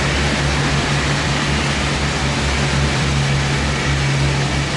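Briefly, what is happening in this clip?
Steady drone of machinery and ventilation fans on a ship's livestock deck: a constant low hum under an even rush of air.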